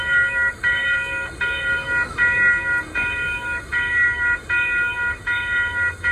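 Railroad grade-crossing warning bell ringing steadily, a little more than one strike a second, as the crossing gates lower for an approaching train, over a low rumble that grows. In the last moment a diesel locomotive's air horn begins to sound.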